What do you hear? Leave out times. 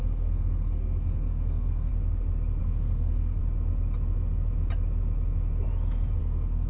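Excavator's diesel engine idling, heard from inside the cab as a steady low hum.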